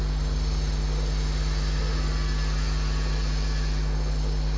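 Steady electrical mains hum, a low buzz with a ladder of evenly spaced overtones, under a constant hiss from the microphone and sound system. It does not change at all.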